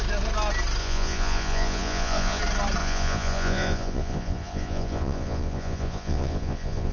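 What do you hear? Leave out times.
Tata 1109 bus's diesel engine idling steadily, running again after a replacement ECM and new starter and power relays were fitted.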